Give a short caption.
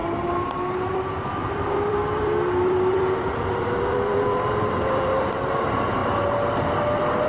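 Eidan 6000 series electric train accelerating. Several whining tones from its traction motors and control equipment rise together steadily in pitch as it gathers speed, over a growing rumble of wheels on rail.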